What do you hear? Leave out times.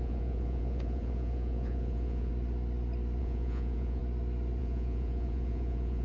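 Engine-driven welding machine running steadily under the load of a stick-welding arc.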